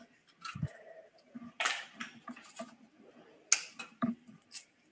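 Eggs being knocked against a glass mixing bowl and broken into it: a handful of short, sharp taps and cracks, the loudest about two seconds in and again near four seconds.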